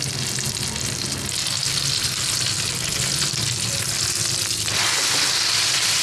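Eggplant omelette shallow-frying in hot oil in a skillet: a steady crackling sizzle that turns louder and brighter about five seconds in.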